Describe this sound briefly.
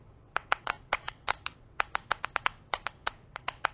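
Nail rings tapping on a smartphone.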